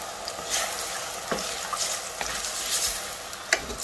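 Eggs and chopped vegetables sizzling softly in a stainless steel frying pan while a wooden spatula stirs them, with a few light knocks of the spatula against the pan.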